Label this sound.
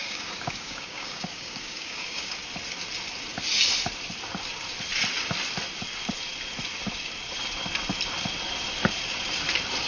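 bicycle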